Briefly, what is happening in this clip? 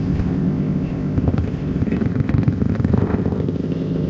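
Suzuki RM-Z450 motocross bike's four-stroke single-cylinder engine running hard on a ride, its note rising and falling as the throttle opens and closes.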